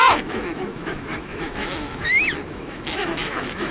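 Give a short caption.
King penguins calling.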